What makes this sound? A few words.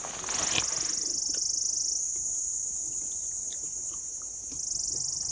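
insects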